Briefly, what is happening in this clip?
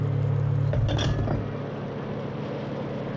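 Plastic spatula scraping and tapping against a nonstick frying pan while a thin sauce is stirred: many short clicks and scrapes through the first two-thirds.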